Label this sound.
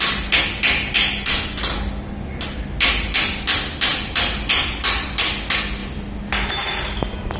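mounting hardware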